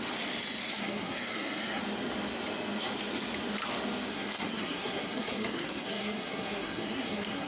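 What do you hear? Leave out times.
Loaded aggregate hopper cars of a freight train rolling past: a steady rumble of steel wheels on rail.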